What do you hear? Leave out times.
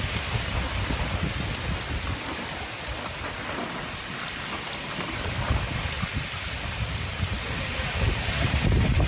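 Heavy rain pouring steadily.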